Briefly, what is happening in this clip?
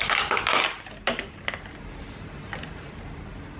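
Thin clear plastic clamshell food box being handled and opened.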